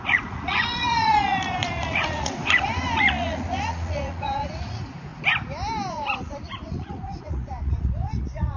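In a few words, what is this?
dog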